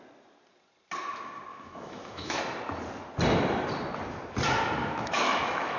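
Badminton rally: sharp racket strikes on the shuttlecock and thuds of footwork on the wooden gym floor, echoing in the hall. The impacts come about once a second, starting about half a second in, and the loudest falls about halfway through.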